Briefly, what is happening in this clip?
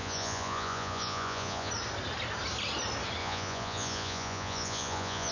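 Outdoor ambience of birds chirping over a steady background hiss.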